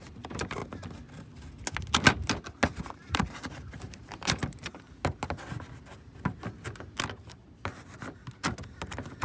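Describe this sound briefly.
Plastic trim tool prying push-pin retainer clips out of a plastic radiator support cover: irregular sharp plastic clicks and snaps, some quick runs of several and some single ones.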